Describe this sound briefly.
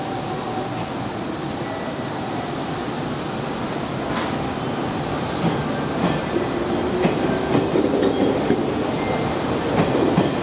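Hanshin Railway electric train running on the tracks at Koshien Station, its wheels clicking over the rail joints.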